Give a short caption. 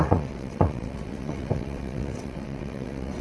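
Irregular light knocks and clinks as vegetable slices and chicken pieces are pressed by hand into a glazed ceramic baking dish.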